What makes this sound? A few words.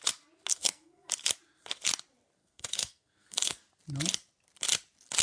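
adhesive tape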